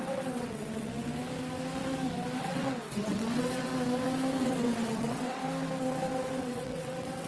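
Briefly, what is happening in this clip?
Small engine running at high revs with a steady whine.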